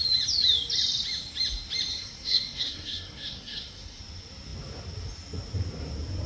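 A bird singing: a high downward sweep and a short buzzy trill, then a run of repeated arched notes, about three a second, that stops about three and a half seconds in. A faint low rumble follows.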